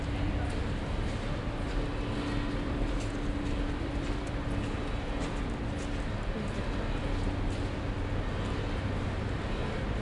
cologne, wdr arcade, rondell and ventilation
inside the wdr arcade, the sound of the rondell architecture and the ventilation. walk to the exit door
soundmap nrw: social ambiences and topographic field recordings